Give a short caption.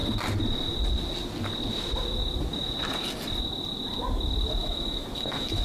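A cricket trilling steadily on one high note, broken by short pauses, with a few scattered knocks and scuffs under it.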